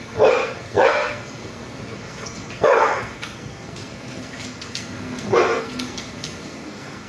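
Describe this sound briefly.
Dog barking four short barks during play with other dogs.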